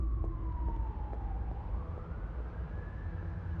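A siren wail: one gliding tone that slides down, rises again about halfway through and holds, over a steady deep rumble.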